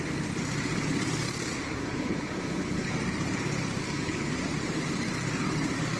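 Motorcycle engine running steadily as the bike circles the vertical wooden wall of a Wall of Death drum. Near the end a pitched voice or tune rises over the engine.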